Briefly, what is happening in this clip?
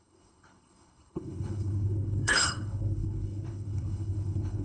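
A metal teaspoon clinks against a ceramic bowl, among a few lighter taps and clicks of handling.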